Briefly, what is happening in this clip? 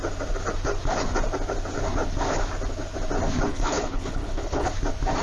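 Pelikan M800 fountain pen's gold nib scratching across notebook paper in quick cursive writing, a continuous run of short, uneven pen strokes.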